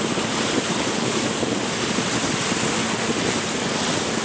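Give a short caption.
Wind buffeting the microphone and water rushing past a moving boat, with a steady engine hum underneath; the rushing swells up a few times.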